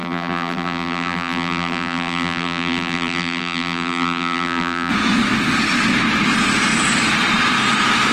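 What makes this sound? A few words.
diesel locomotive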